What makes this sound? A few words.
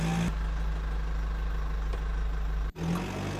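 truck engine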